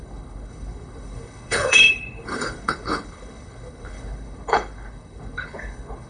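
Drinking glasses and tableware: a sharp glass clink with a brief high ring about two seconds in, followed by several lighter clicks and knocks as glasses and bottles are handled.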